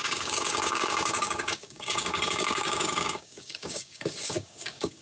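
Scratch-off coating being scraped off a paper savings-challenge card with a small tool. There are two runs of fast scratching, each about a second and a half, then a few scattered scrapes and taps.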